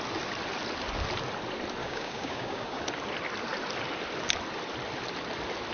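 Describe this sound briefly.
Shallow rocky creek running over stones.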